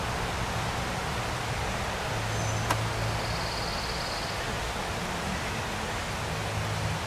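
Steady rushing noise with a low hum underneath, and a single sharp click about two and a half seconds in.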